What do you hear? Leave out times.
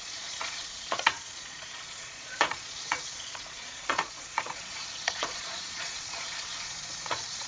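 Thin T-bone steak sizzling in melted butter in an aluminium camping mess tin, with a steady hiss.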